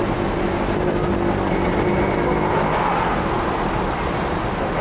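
City street traffic: cars and taxis passing at a busy intersection, a steady mix of engine and tyre noise that swells slightly around the middle.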